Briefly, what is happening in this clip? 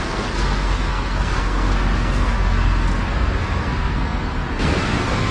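Wind buffeting the microphone over small waves washing onto a sandy beach: a steady rushing noise with a heavy low rumble, which changes abruptly in strength a few times.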